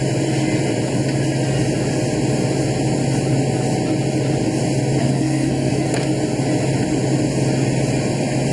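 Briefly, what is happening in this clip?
Steady industrial machinery drone with a constant low hum, even and unbroken throughout.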